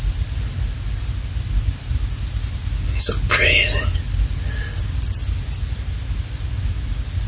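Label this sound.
whisper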